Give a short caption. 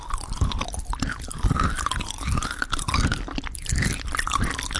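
Close-miked chewing of crunchy granola with thick yogurt: wet crunching and munching in a steady chewing rhythm.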